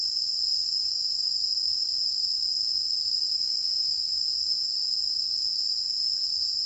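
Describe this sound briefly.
Loud, steady, high-pitched insect chorus that drones without a break.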